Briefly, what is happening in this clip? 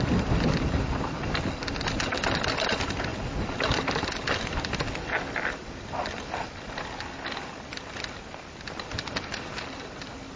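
Mountain bike clattering and rattling over a rough gravel track, with sharp knocks from the frame and wheels.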